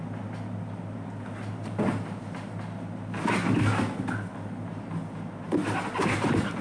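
Bumps, scuffs and rustling as a dog plays on a floor mattress: a short bump about one and a half seconds in, a cluster of knocks and rustles near four seconds, and several sharp knocks near the end. A steady hum runs underneath.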